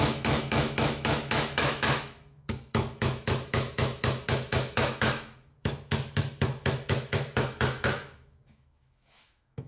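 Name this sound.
hammer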